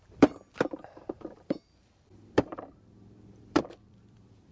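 Hatchet with a train-rail steel head chopping into a small alder log: about five sharp chops at uneven intervals, with a few lighter knocks between.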